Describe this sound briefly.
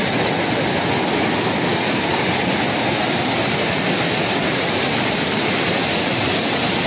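Rough sea surf breaking and churning along the beach, a steady roar with no separate wave crashes standing out.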